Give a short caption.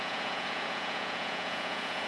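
Scania 8x8 truck's diesel engine idling steadily, with a thin, steady high whistle over it.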